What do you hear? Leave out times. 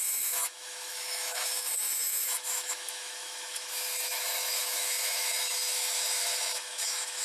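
Wood lathe running steadily with a motor hum as a wooden blank spins.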